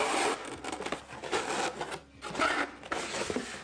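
Corrugated cardboard box being opened by hand: flaps and a cardboard insert scraping and rubbing against each other in several short bursts, with a brief pause about halfway through.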